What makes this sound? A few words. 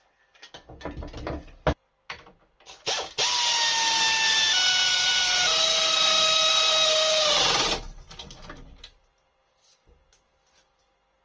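air ratchet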